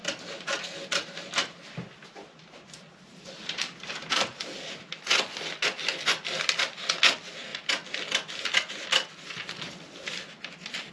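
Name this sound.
scissors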